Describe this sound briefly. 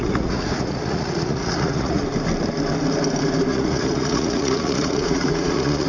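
Plastic wheels of Hot Wheels XL pedal go-karts rolling fast down asphalt: a steady rolling rumble with a hum that wavers in pitch.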